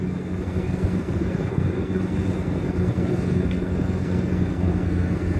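Fishing boat's engine running steadily while under way: a low, even hum with a noisy rush of wind and water over it.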